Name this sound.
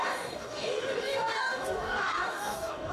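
children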